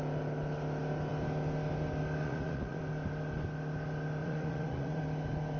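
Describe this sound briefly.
A boat's outboard motor running steadily, its pitch holding constant throughout.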